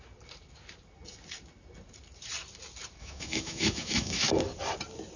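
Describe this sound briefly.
Kitchen knife slicing a red onion on a wooden cutting board.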